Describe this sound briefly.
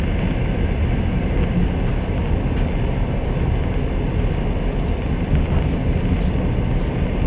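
Steady rumble of a moving passenger train heard from inside the carriage, wheels running on the rails.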